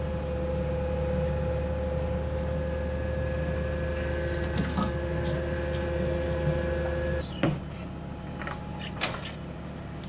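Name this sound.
excavator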